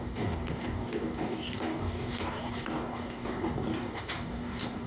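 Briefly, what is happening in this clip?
Blue painter's tape being peeled off the plastic Tour-Pak shell by hand: faint crinkling with a handful of sharp little clicks scattered through, over a faint steady hum.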